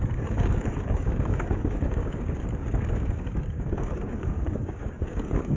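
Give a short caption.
Mountain bike ridden fast down a dirt forest trail: a loud, steady rumble of tyres and bike over the ground mixed with wind buffeting the camera microphone, dipping briefly a few times.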